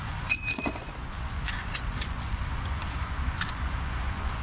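Metal tools and parts clinking and clanking, with one ringing metallic clang about half a second in and a few lighter clicks after, over a steady low hum.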